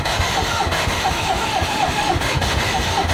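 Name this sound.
forklift engine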